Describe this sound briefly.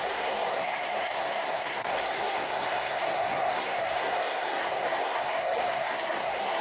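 Large horizontal band sawmill ripping through a giant mahogany log: the band blade cutting the wood and the mill's motor running, a steady hum with hiss above it.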